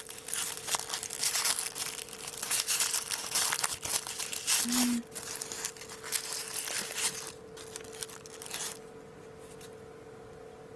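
Tissue paper crinkling and rustling as it is unwrapped by hand. It stops about three-quarters of the way through.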